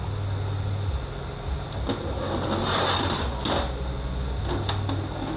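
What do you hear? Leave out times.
A steady low hum of workshop background noise.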